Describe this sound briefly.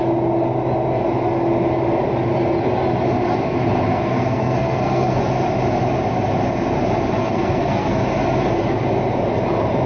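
Singapore MRT Circle Line train running through an underground tunnel.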